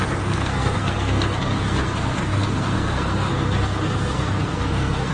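Kubota PRO688Q combine harvester's diesel engine running steadily at a constant level, with a dense mechanical rumble.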